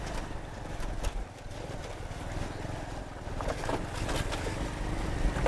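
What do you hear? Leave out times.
Motorcycle engine running under way while its tyres churn and splash through a shallow stream running over a rocky road, with wind buffeting the microphone.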